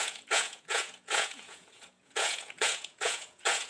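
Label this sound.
chips in bowl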